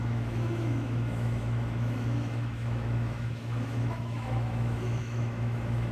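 Steady low machinery hum filling an indoor pool room, the kind made by the pool's air-handling or pump equipment.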